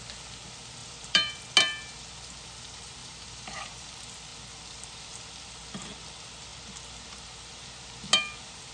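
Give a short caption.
Cornmeal-coated summer squash slices frying in hot oil in a cast iron skillet, a steady sizzle.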